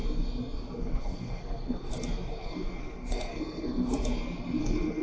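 Computer mouse clicking: a handful of sharp clicks, most of them in quick pairs, spaced about a second apart.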